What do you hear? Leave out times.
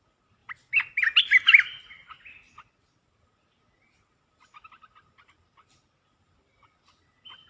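Olive-winged bulbul singing.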